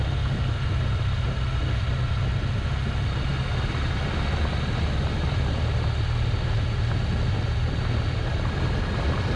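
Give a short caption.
Motorcycle on the move, engine running steadily under heavy wind rumble on the microphone.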